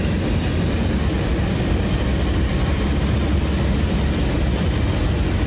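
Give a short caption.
A steady, unbroken low engine drone.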